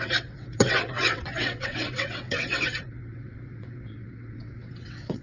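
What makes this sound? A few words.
spoon stirring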